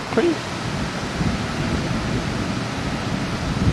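Low, steady outdoor background on a golf course: light wind noise on the microphone, with no distinct strikes or calls.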